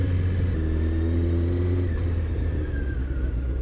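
Honda CBR600's inline-four engine running steadily at low revs, a steady low drone. Its note thickens for about a second, starting just under a second in.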